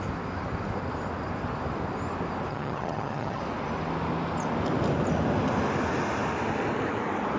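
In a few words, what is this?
road traffic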